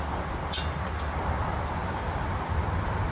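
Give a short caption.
Steady background rumble and hiss, with a few light, sharp clicks of small metal parts being handled: a small evaporator fan motor and its metal fan blade.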